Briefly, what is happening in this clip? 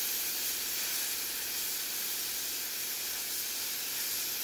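Eastwood Versa Cut 60 amp plasma cutter cutting through a rusty steel truck frame: a steady, loud hiss of air and arc without a break.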